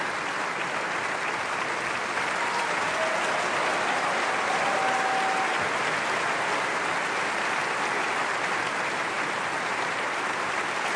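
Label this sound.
audience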